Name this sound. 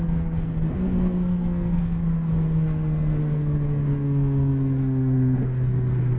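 motorcycle exhaust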